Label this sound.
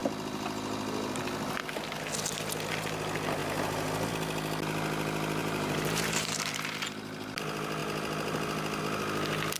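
car tyre crushing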